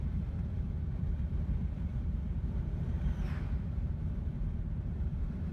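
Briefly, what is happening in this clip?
Steady low road and engine noise inside the cabin of a car driving at speed, even in level throughout.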